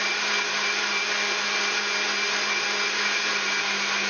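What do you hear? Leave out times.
Professional countertop blender switched on and running at full speed, blending liquid salad-dressing ingredients.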